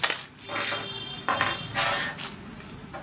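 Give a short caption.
Thin clear plastic bag crinkling and rustling as it is opened by hand, with a few short clicks as the plastic camera mounts inside knock together.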